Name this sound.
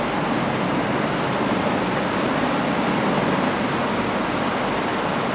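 background noise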